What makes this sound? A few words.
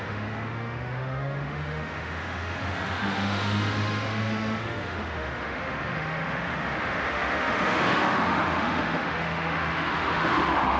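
car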